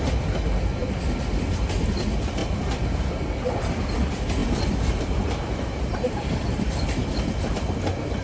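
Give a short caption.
Freight train's container flat wagons rolling past: a steady rumble of steel wheels on rail, with the clickety-clack of wheels crossing rail joints.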